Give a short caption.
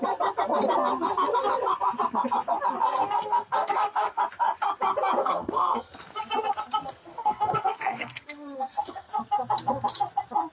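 Domestic chickens clucking steadily and rapidly, many calls overlapping.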